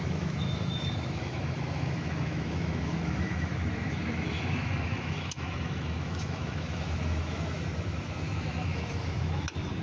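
Steady, loud low rumble of road traffic and vehicle engines.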